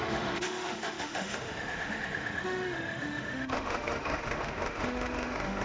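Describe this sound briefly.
Vehicle engine sound running steadily.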